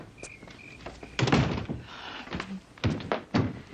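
A series of dull thunks and knocks indoors, the loudest about one and a half seconds in, with several more in the last second.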